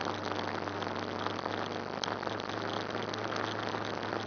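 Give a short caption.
Motorcycle engine running at a steady cruise under heavy wind and road noise on the microphone.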